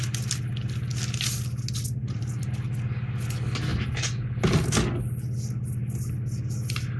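Paper rustling and crackling as an old printed instruction sheet is handled, with a louder rustle about four seconds in, over a steady low electrical hum.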